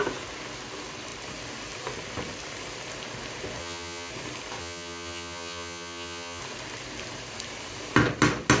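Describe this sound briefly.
Steady sizzling hiss of food cooking on a gas stove.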